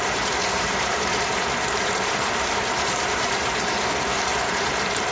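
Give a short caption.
Pork and vegetables in a thickened sauce simmering in an uncovered stainless pot: a steady simmering hiss over a low steady hum. A few light clicks come from chopsticks against the pot as the food is stirred.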